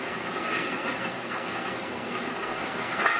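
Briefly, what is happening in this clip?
Factory-floor noise from a robotic wheel-loading cell and its CNC machinery: a steady din of running machines with scattered metallic clanks and knocks.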